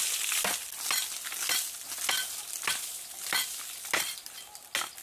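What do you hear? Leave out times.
Machete blade chopping into and prying at a hard, dry earth mound.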